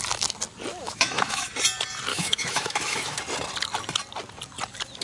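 Close-up eating sounds: crisp crunching bites of fresh lettuce leaf and chewing of a spicy seafood instant-noodle salad, with many small sharp mouth clicks throughout.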